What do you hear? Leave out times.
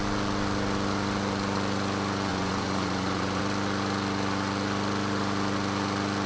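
Walk-behind lawn mower's small engine running at a steady speed, without hunting, its carburetor freshly cleaned.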